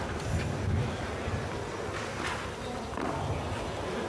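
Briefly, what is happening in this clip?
Tennis rally on a clay court.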